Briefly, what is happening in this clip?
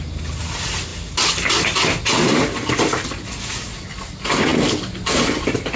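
Ice being scooped and stirred inside a plastic insulated ice chest: several irregular bouts of clattering and scraping.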